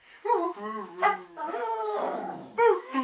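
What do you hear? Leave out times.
A dog "talking" on the command to speak: drawn-out, howl-like vocalizations that waver up and down in pitch, in about three stretches with short breaks between.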